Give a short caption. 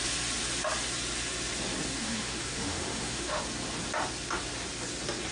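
Bacon strips frying in a pan, a steady sizzling hiss, with a few sharp clicks scattered through it as a fork moves the strips about in the pan.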